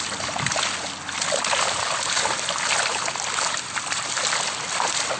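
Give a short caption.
Pond water splashing and trickling as fish break the surface, with many small splashes over a steady watery hiss.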